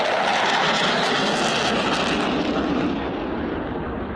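Jet noise of a Dassault Rafale's twin M88 engines in afterburner as it passes and pulls away. The high hiss fades after about two and a half seconds, leaving a deepening low rumble.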